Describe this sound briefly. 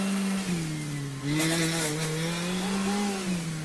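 Off-road 4x4's engine revving hard again and again as it churns through a deep mud rut.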